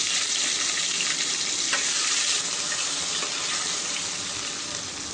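Grated ginger, dry red chilli, bay leaves and cumin sizzling in hot mustard oil in a steel kadai, stirred with a steel spatula. There is a single click about two seconds in, and the sizzle eases a little near the end.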